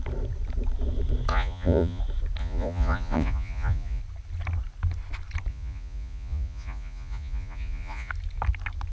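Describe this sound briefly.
Seawater lapping and sloshing against an action camera's waterproof housing held at the surface, heard as a steady low rumble with scattered small splashes and knocks.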